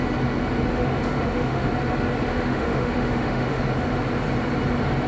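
A large engine running steadily with a constant low hum. There is a brief thump near the end.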